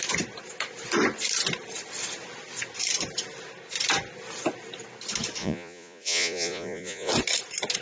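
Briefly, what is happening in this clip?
Hand ratchet and socket on a 17 mm engine-mount bolt: irregular metallic clicks and taps as the ratchet is worked to loosen it.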